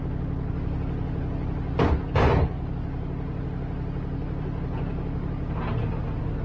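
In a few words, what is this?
cooking pot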